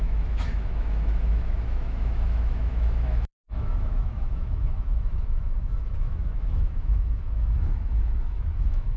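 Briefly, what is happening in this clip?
Mercedes-Benz OC500RF bus on the move.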